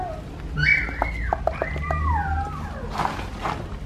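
A 2½-week-old Australian Shepherd puppy crying in high-pitched whines: a short falling cry at the start, a loud cry about a second in (the loudest), then a long cry that slides down in pitch around two seconds in.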